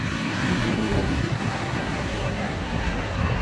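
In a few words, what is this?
jet engine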